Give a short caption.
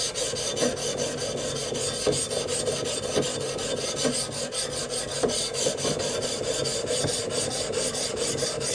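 Silicon carbide stone on a guided knife-sharpening system stroking back and forth along a steel knife blade: a steady scraping rasp. The coarse stone bites fast, levelling an uneven bevel.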